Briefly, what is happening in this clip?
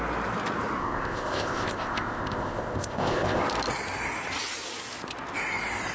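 Street roadworks noise in several abruptly cut pieces: a machine engine running with a steady hum, traffic rumble, scraping, and the hiss of a spray hose.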